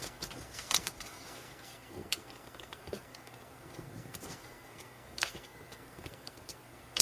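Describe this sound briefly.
Square colour paper rustling and crinkling as hands fold it and press the creases flat, in irregular crisp crackles and small clicks.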